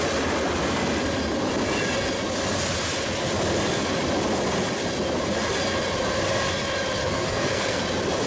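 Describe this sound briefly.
Freight cars of a long mixed train (covered hoppers, tank cars, boxcars) rolling past close by, steel wheels rumbling and clicking over the rails, with a faint steady wheel squeal on top. The sound stays even throughout.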